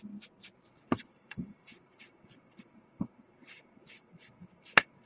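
Sponge with ink dabbed and rubbed along the edges of a cardstock card to distress them: a quick run of soft, brushy scuffs, with a few sharper clicks among them, the loudest a little past four and a half seconds in.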